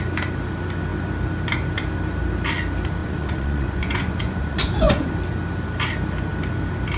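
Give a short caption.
Hot glue gun in use: faint, irregular clicks, some in quick pairs, as the trigger is squeezed and released to push out glue.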